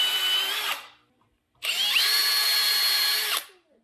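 Cordless drill boring into a small wooden drawer pull, running in three bursts: one that stops about half a second in, a longer one starting about one and a half seconds in, and a brief one near the end. Each burst rises in pitch as the motor spins up, then holds a steady whine.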